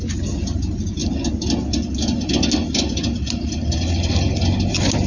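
Light clicks and rustling of pliers working thin decoder wire, with a sharper click about three seconds in and a few quick clicks near the end.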